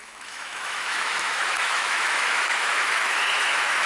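Large audience applauding, building up over the first second and a half into steady clapping.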